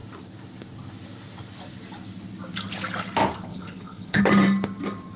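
Water poured from a steel bowl into a pan of simmering kadhi to thin it as the gram flour thickens, with clinks of steel utensils. It comes in two spells, the second and loudest near the end.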